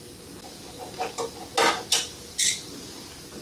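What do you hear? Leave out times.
Scattered faint clicks and light scrapes of a screwdriver undoing the screws of a motherboard's stock AM5 CPU-cooler retention bracket and lifting the plastic bracket off.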